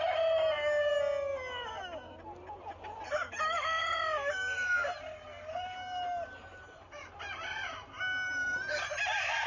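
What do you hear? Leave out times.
A large flock of free-range native chickens: several roosters crowing one after another and over each other, with hens clucking underneath.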